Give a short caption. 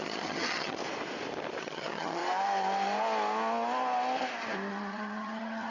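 Rally car engine working hard through a tight chicane.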